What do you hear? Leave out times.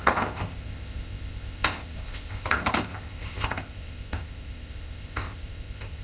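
Scattered hard plastic clicks and taps, about ten of them, as a Samsung TV's plastic stand leg is handled and fitted against the slot in the TV's plastic back panel, over a low steady hum.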